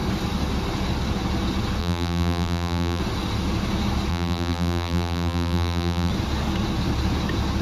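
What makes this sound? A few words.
diesel engine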